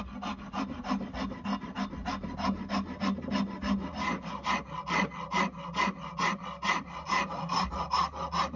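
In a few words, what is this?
rasp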